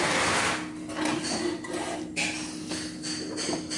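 Hands rethreading the upper thread of a CNY E960 embroidery machine after the thread broke: a brief rustling rush at the start, then small rubs and clicks of handling over a steady faint hum.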